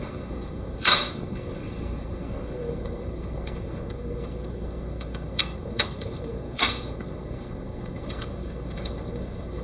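Plastic support straps of a dishwasher upper-rack adjuster snapping onto the wire rack tines: two sharp snaps, about half a second in and again about six seconds later, with a few faint handling clicks between.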